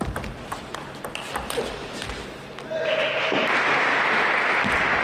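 Table tennis rally: a celluloid ball clicking in quick, irregular hits off bats and table for about three seconds. Then a brief voice and steady crowd applause, as the point ends, through to the end.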